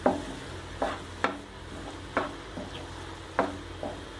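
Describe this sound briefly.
Spatula stirring and mashing elephant foot yam masiyal in a nonstick frying pan.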